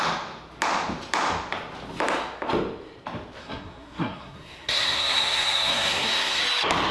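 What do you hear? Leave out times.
Claw hammer driving nails into an oak floorboard.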